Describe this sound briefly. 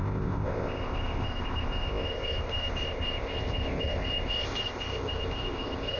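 Road traffic running past.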